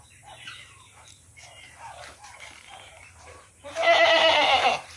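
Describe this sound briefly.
Goats bleating.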